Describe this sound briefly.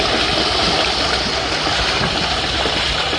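Steady rushing noise of wind and moving water as a herd of water buffalo and cattle wades through a shallow river.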